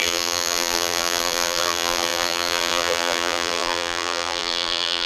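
Soundtrack fading out: a soft hissing nature-style ambience with a short, rapid, high chirping trill near the start and again near the end, dying away toward silence.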